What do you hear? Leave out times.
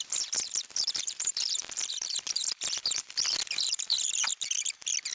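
Fast-forwarded audio: high-pitched, chipmunk-like chattering voices over rapid clicking from hands handling slime.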